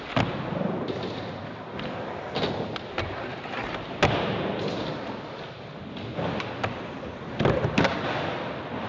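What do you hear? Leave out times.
Skateboards rolling over wooden ramps and a concrete floor, with frequent sharp clacks and thuds as tricks are popped and landed and boards hit a rail.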